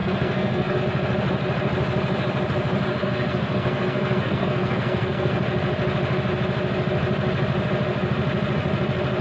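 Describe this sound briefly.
Ryu small petrol engine idling steadily, with its carburettor reset to the standard setting.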